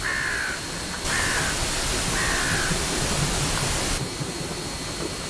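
A crow-family bird gives three harsh caws, each falling slightly in pitch, about a second apart. A loud steady hiss comes in about a second in and cuts off sharply near the three-quarter mark.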